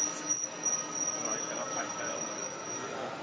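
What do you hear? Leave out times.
Steel wheels of a Panama Canal electric towing locomotive ("mule") squealing on the lock-wall rail track.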